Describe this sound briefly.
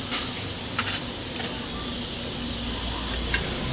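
Hand wrench tightening bolts on a Honda Wave S110 engine case: scattered, irregular sharp metallic clicks and clinks of the tool over a steady low hum.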